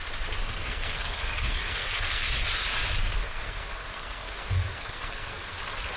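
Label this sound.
stream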